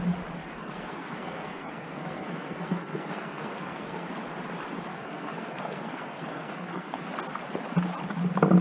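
River water rushing and lapping around inflatable tubes drifting downstream, picked up close to the water; it briefly gets louder about eight and a half seconds in.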